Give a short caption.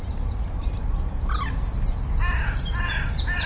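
Dawn chorus of many songbirds singing at once, with overlapping high trills and repeated phrases.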